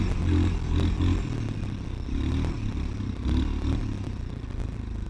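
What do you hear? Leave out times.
Dirt bike engine being ridden hard on a sandy trail, revving up in two long pulls.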